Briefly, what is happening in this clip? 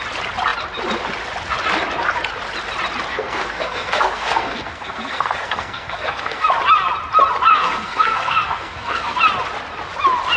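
Birds calling over a steady wash of wind and water.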